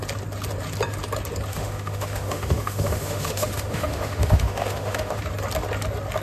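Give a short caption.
Wire whisk beating an egg yolk, sugar and cornflour mixture in a glass bowl: a rapid, steady run of ticking and swishing strokes.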